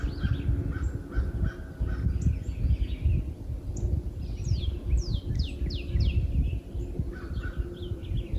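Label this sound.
tornado siren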